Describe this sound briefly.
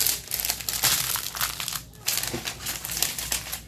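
Plastic packaging and laminated sheets rustling as they are handled, almost without a break.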